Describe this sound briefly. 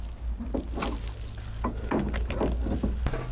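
Scattered metal clicks and knocks as the rear brake and hub parts of a Honda Deauville 650 are handled and shifted against the swingarm.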